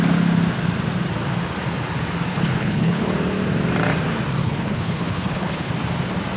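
Dense stop-and-go traffic of motor scooters and cars idling and creeping forward: a steady low engine drone with road noise, louder in the first second or so, and a brief sharper sound about four seconds in.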